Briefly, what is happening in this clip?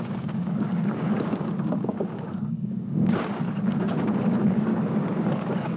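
Mountain bike tyres rolling fast over a packed dirt trail, with steady wind rumble on the microphone and the rattle of the bike over rough ground.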